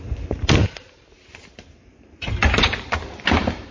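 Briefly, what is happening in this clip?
Dishwasher's wire bottom rack being rolled back into the tub, rattling and knocking against its rails.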